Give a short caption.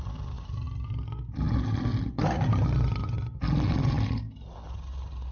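Lion roaring.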